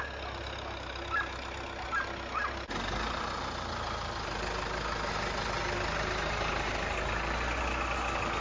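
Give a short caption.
A John Deere tractor engine running steadily as the front-end loader works.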